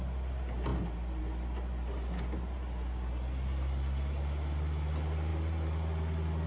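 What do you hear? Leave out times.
Bobcat T140 compact track loader's 49 hp Kubota diesel engine running steadily as the machine maneuvers on its rubber tracks.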